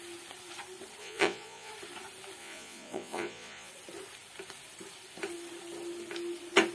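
Onions and ground spices sizzling in hot oil in a kadai as a spatula stirs them, with a few sharp knocks of the spatula against the pan, the loudest near the end. The masala is being lightly roasted with the fried onions.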